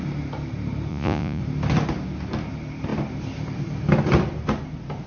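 Thick transparent plastic washing-machine lid being handled, giving several knocks and clatters, the loudest about four and a half seconds in. A steady low hum runs underneath.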